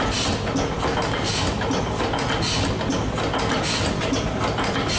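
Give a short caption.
Several antique stationary gas engines, hit-and-miss types among them, running together.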